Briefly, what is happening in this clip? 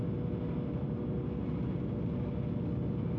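Engine of a MAN NL 273 T3 LPG city bus running.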